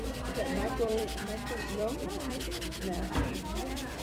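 Sanding buffer block rubbed rapidly back and forth over acrylic nails, an even, scratchy rasp of many quick strokes a second.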